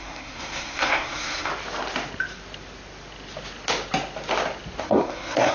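Milk poured from a paper carton into a glass, then the carton is set down on a wooden table with two sharp knocks about four and a half seconds in.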